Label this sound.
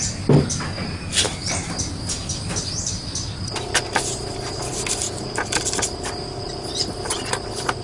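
electric drill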